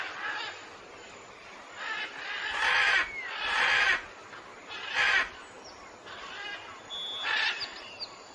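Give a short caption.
Songbirds calling and chirping again and again, in short chirps, trills and rising and falling whistles, over the steady rush of a small forest stream cascading over rocks.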